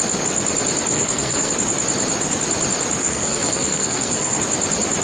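Insects trilling faintly and steadily, a high-pitched drone with a softer pulse repeating about twice a second.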